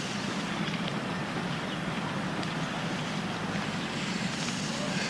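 Steady outdoor background noise: an even hiss over a faint low hum, with no distinct events.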